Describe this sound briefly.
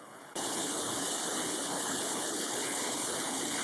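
Small waterfall pouring into a rock pool, a steady rush of water.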